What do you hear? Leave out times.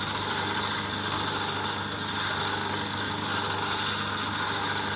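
Myford ML7 lathe running steadily at its top speed of 800 rpm.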